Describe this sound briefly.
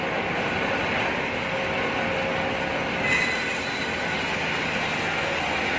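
Band sawmill running steadily, its blade sawing lengthwise through a very large log.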